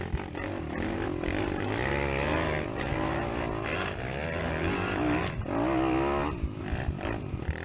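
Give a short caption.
Pitbike's small single-cylinder four-stroke engine under race throttle, revving up and down as the rider accelerates and eases off.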